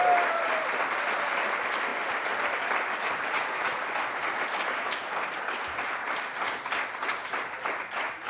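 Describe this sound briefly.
A large seated audience applauding.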